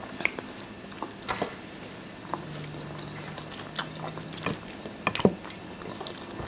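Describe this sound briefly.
Close-miked chewing and mouth sounds of two people eating baked beans, sausage, egg and toast.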